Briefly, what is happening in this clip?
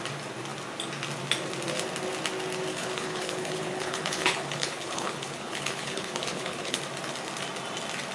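Bread rolls frying in a little oil in the cups of an appam pan: a soft sizzle with scattered, irregular crackles and pops from the hot oil.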